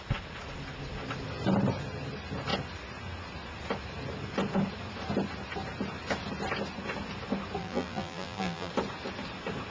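Irregular small clicks and taps of hand work on wiring: ring terminals and a screw being fitted onto a terminal post, with a couple of louder knocks about one and four seconds in.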